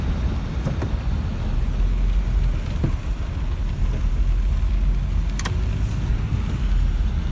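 Car driving through flooded road, heard from inside the cabin: a steady low rumble of engine and tyres, with the hiss of water spraying up from the wheels. A short click about five and a half seconds in.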